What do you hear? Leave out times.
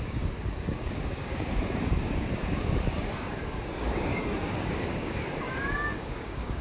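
Steady, fluctuating rushing of wind on the microphone mixed with surf on the beach.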